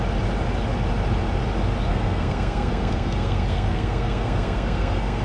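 Steady low rumble of vehicle engines idling, running evenly with no change.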